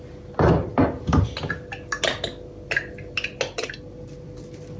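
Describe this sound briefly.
A metal spoon scraping and clinking against a plastic bowl as a grain-and-lentil salad is stirred, in irregular bursts.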